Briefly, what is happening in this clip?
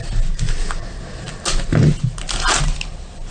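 Foil trading-card pack wrapper being torn open by hand, with crinkling of the foil.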